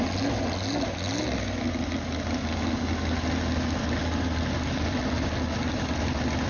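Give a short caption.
Fox-body Mustang drag car's 5.0 V8 idling loudly at the starting line.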